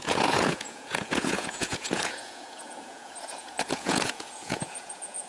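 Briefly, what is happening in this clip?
Handling noise from a camera being set down and shifted about on a rough stone wall.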